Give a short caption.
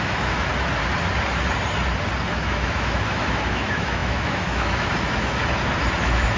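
Steady outdoor ambience.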